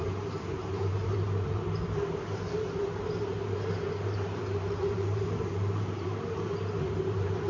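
Single-disc rotary floor scrubber running as it is pushed across a wet, foam-covered rug: a steady motor hum with the even swish of the spinning brush scrubbing shampoo into the pile.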